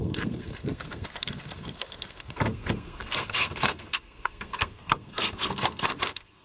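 Cordless driver with a 10 mm socket on an extension, run in several short bursts to snug the tow mirror's mounting nuts, with a rattle of sharp clicks from the socket and tool.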